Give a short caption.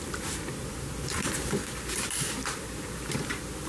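Sheets of paper being handled and shifted on a tabletop.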